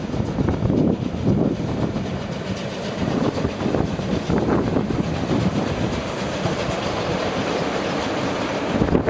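Two class 01.5 steam locomotives, the oil-fired 01 509 leading the coal-fired 01 1533, double-heading a passenger train past under steam: steam exhaust and wheels running on the rails. The sound changes and swells again near the end as the second locomotive draws near.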